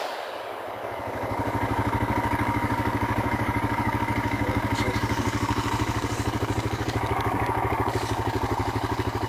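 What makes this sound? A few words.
rifle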